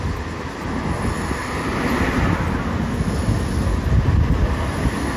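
Street noise with a Hiroshima Electric Railway 800-series tram approaching on street-running track: a steady low rumble of wheels on rail and passing road traffic.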